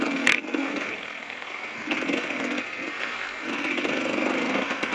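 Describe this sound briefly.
KTM 380 two-stroke dirt bike engine revving up and down as the rider works the throttle along a trail.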